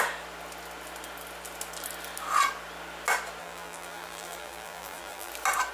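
A metal spoon scraping and tapping against an enamel bowl as it cuts through a thick mash of potato and tuna: a few faint, sparse clicks, the sharpest a little past two and a half seconds in, over a low steady hum.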